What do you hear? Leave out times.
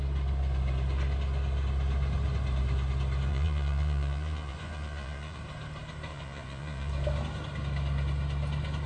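Heavy diesel engine of earthmoving machinery running steadily.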